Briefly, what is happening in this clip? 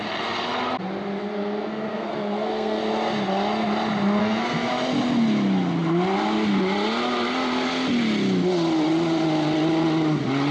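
Jeep CJ-5 off-road race car's engine revving hard, its pitch rising and falling again and again as it is driven.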